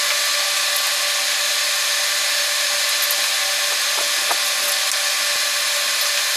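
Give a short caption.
Pencil and metal straightedge working on a drawing board.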